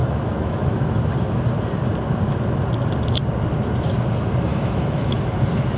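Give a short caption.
Hokuriku Shinkansen train running, heard inside the passenger car.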